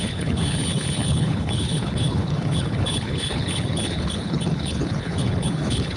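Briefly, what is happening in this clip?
Low road rumble and wind on the microphone from a vehicle moving through a road tunnel.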